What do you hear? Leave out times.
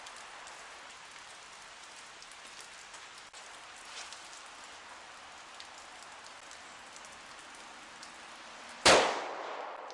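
Steady rain hiss with a few faint clicks early on.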